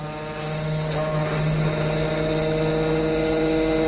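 Electric motor of a hydraulic filter pump running with a steady hum, pumping hydraulic oil out of the tank. The hum grows slightly louder about a second in.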